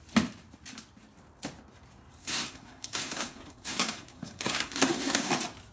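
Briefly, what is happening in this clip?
A cardboard parts box being handled and opened: a few sharp knocks.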